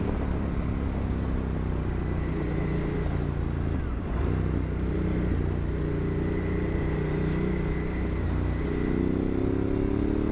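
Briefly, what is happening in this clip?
Ducati Hypermotard 950's V-twin engine running on the road through its aftermarket exhaust, the engine note shifting in pitch.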